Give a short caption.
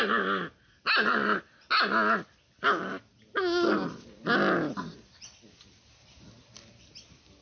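Doberman puppies play fighting, barking and growling.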